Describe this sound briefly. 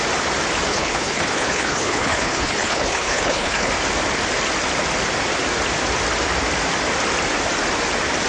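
Steady, even rush of water from a thin waterfall spilling down a rock face into a forest stream.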